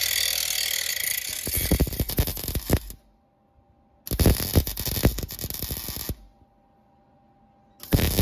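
Mechanical work on the engine: a steady rushing noise for about two seconds, then irregular clicks and metallic knocks of tools on the water pump and pulley. The sound cuts off suddenly twice, to near silence, before the knocking resumes.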